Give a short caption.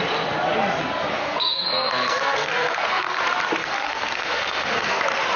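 A basketball bouncing on a hardwood gym floor.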